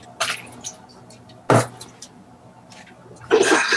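A single sharp click a little before halfway, over a faint steady hum, with a short stretch of rustling, breathy noise near the end.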